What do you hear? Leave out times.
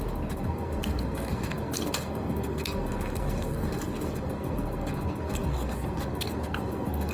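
A person eating Wingstop takeout by hand close to the microphone: biting and chewing with wet mouth sounds, and many short sharp clicks scattered throughout.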